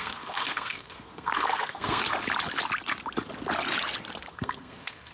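Bare hands digging and groping through wet mud and shallow water for an eel in its burrow, with irregular squelches and sloshes.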